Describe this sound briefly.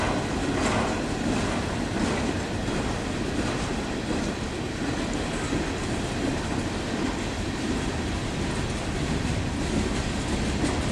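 A freight train of empty steel coal cars rolling past, with the steady rumble of the cars and wheels clacking over rail joints.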